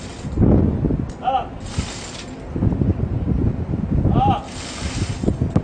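Hoist pulley squeaking in two short chirps as a Rolling Airframe Missile round is lowered on its chain hoist into the launcher, with two brief bursts of hiss.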